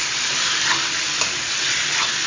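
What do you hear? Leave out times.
Chicken pieces frying in hot oil in a metal wok with a steady sizzling hiss, while a metal ladle stirs them and now and then scrapes and clinks against the pan.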